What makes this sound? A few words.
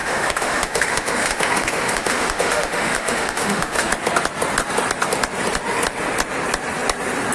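table tennis ball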